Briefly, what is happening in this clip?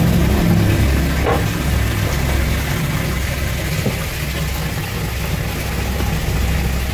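Hot oil sizzling steadily as food deep-fries, with a few brief clinks.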